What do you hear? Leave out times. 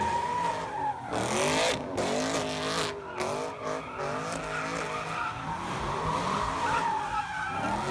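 A car spinning donuts: the engine revs hard, rising and falling over and over, while the rear tyres squeal and skid against the pavement.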